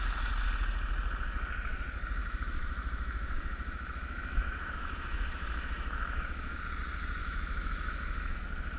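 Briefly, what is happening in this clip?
31 hp Mud Buddy mud motor running steadily at cruising speed, pushing an aluminium duck boat along the river.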